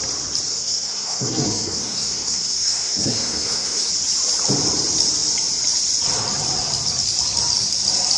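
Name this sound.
paddle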